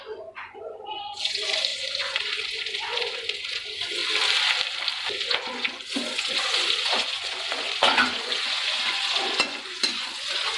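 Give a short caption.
Masala frying in hot oil in a metal kadhai.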